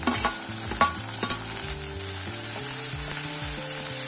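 Onions, curry leaves and freshly added chopped tomato sizzling in hot oil in a kadai, stirred with a spatula. There are a few sharp clinks of utensils in the first two seconds.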